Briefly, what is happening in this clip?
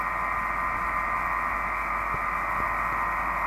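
Engine and propeller of a Bristell ultralight running at takeoff power on the takeoff roll, heard as steady, narrow-band noise through the headset intercom.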